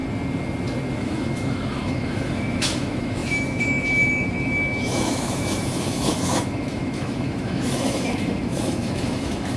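Instant cup ramen noodles slurped from the bowl in a few short noisy bursts, the longest a little past halfway through, over a steady low hum.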